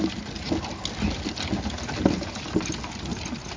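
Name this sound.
footsteps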